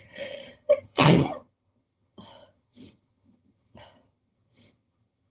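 A woman's induced sneeze: a short breathy build-up and a sharp catch, then one loud sneeze about a second in, followed by a few short, quieter breaths.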